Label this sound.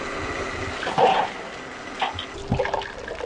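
blender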